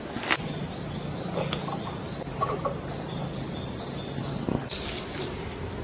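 Insect trilling, most likely a cricket: a steady high-pitched buzz that starts abruptly about half a second in and cuts off just before the five-second mark. It is followed by a few crackles of footsteps in dry undergrowth.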